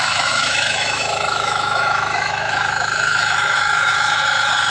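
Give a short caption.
KisanKraft KK-IC-350D mini power tiller's diesel engine running under load as its rotary tines churn through soil.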